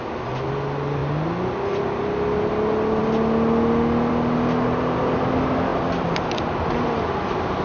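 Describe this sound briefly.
Naturally aspirated six-cylinder engine of a Mercedes-Benz C250 (W204) accelerating, heard from inside the cabin.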